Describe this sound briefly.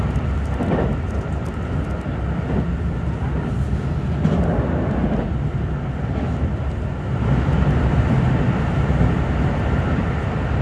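Keikyu limited express train running at speed through a tunnel, heard from inside the car.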